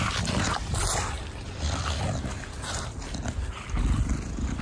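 English bulldog breathing noisily through its short nose, grunting and snuffling in irregular 'fugo-fugo' puffs, with a sharper snort about a second in. This is the loud airway noise typical of a short-nosed (brachycephalic) breed.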